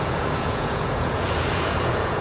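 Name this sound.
ambient noise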